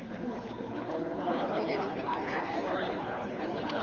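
A crowd of high-school students all talking among themselves at once: a steady many-voiced chatter with no single voice standing out.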